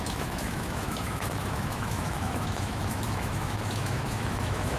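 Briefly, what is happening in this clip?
Steady patter of water drops falling after a hailstorm, with many small ticks of single drops. A faint siren wails slowly up and down several times over it.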